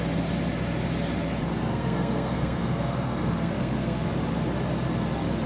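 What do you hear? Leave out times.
A steady engine drone with a low hum, running at an even speed.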